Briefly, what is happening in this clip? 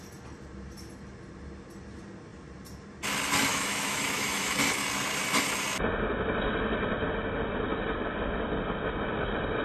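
Bosch bench drill press running as it drills into a charged LiFePO4 32700 cell.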